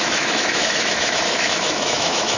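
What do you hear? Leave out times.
Machine spindle running steadily as a drill bit of about 0.300 inch bores into a rusted-in steel action screw, a steady whir with cutting noise.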